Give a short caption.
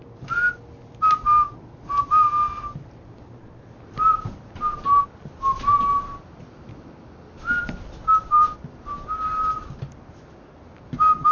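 A person whistling a short tune, six phrases of a few notes each with pauses between them, every phrase ending on a longer, lower note.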